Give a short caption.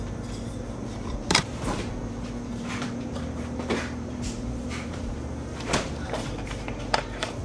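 Scattered kitchen handling noises: short knocks and clatter of a plate, doors and containers being moved.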